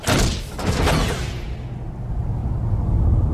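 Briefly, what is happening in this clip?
A few sharp metallic clicks from a gun-rack clamp.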